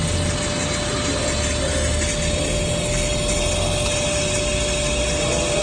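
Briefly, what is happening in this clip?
Fuel injector test bench running a flow test at 3 bar: the bench pump runs steadily, with a faint steady tone, while a Keihin injector from a Honda CG 160 sprays test fluid into a graduated cylinder.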